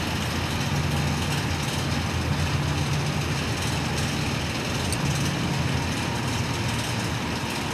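Steady low rumble with a faint constant hiss, unchanging and without distinct events.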